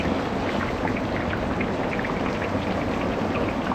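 Heavy rain falling steadily: a dense hiss with many small patters.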